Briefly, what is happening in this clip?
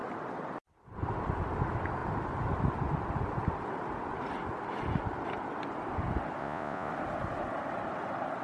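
River water rushing over a small weir in a steady hiss.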